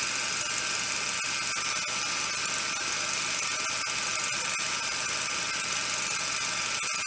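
A steady whirring hiss, even in level throughout, with a few faint clicks scattered through it.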